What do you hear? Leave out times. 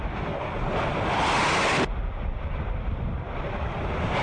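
Jet aircraft engines on a carrier flight deck: a steady rushing noise.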